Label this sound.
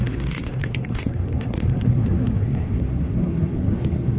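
crackling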